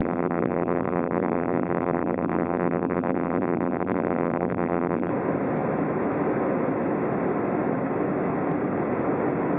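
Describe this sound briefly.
Steady cabin roar inside an Airbus A320 climbing after takeoff: its jet engines and the rushing airflow blend into one even, loud noise with a faint steady hum, unchanging throughout.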